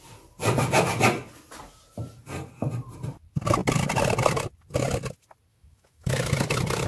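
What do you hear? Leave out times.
Hand coping saw cutting through a wooden board clamped in a vise, in several runs of quick back-and-forth strokes broken by short pauses.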